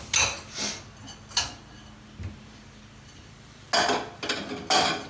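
Sharp clinks and knocks of ceramic mugs and glasses against each other and the wire rack as they are lifted out of a dishwasher's upper rack. There are a few light taps, then two louder ringing clinks about four and five seconds in.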